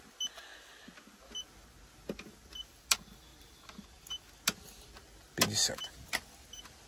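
Light taps and clicks of a paint thickness gauge probe being set against car body panels, with a few short high beeps early on and a brief voice sound about six seconds in.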